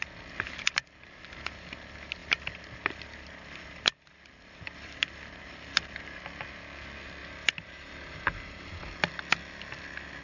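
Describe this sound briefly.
Small boat running across choppy water in the rain: a steady low motor hum under many sharp slaps and clicks from waves and raindrops hitting the hull and camera.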